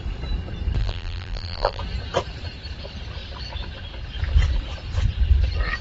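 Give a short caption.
A metal spoon stirring in a clay cooking pot.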